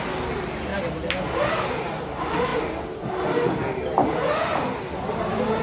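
Men's voices chatting in the background, with a sharp click about three and a half seconds in from pool balls striking each other, and a fainter click earlier.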